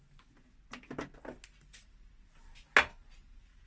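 Plastic casing of a 1980s Philips radio cassette unit being handled and tipped over on a table: a sharp knock, a short patter of clicks and clatter about a second in, and another sharp knock near three seconds.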